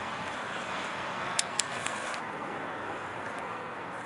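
Steady outdoor background noise, with a few light clicks from a metal carp-fishing rod pod being handled and set up: one at the start and two close together about one and a half seconds in.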